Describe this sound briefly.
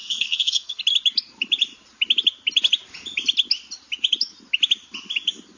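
European goldfinch singing.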